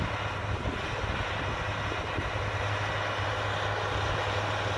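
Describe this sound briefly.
Agco Allis 9785 tractor's diesel engine running steadily under load as it pulls a 16-row corn planter, with a constant low hum.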